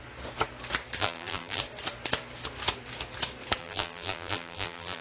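A deck of tarot cards being shuffled by hand: a quick, even run of card slaps, about four a second, starting about half a second in and stopping shortly before the end.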